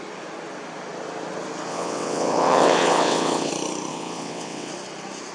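A passing engine, growing louder to a peak about two and a half seconds in and then fading away.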